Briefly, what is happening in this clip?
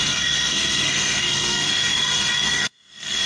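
WL Toys V911 micro helicopter in flight: its small electric motors and rotor give a steady high-pitched whine.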